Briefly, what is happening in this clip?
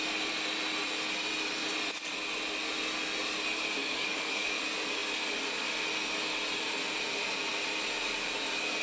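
Roidmi Eva robot vacuum running on maximum suction while sweeping and mopping: a steady fan drone with a constant high whine.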